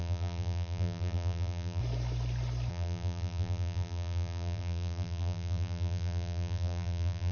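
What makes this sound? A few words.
pool water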